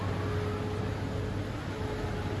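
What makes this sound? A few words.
reversing alarm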